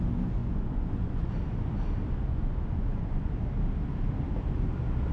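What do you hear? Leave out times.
BTS Skytrain train running: a steady low rumble of wheels and running gear.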